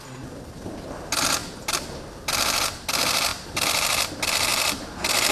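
Camera shutters firing in rapid bursts: about six half-second strings of fast clicks, starting about one and a half seconds in.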